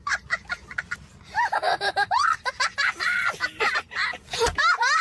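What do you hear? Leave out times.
A young boy laughing hard in quick repeated bursts.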